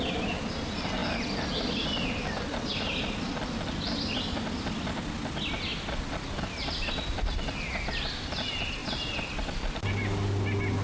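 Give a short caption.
Songbirds singing outdoors, many short slurred and falling chirping phrases one after another, over a steady low background rumble.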